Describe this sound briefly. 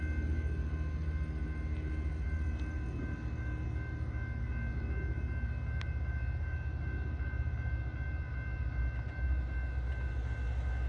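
Metra commuter train led by two EMD F40PH diesel locomotives approaching, a low engine rumble growing louder as it nears, with a steady high-pitched whine over it.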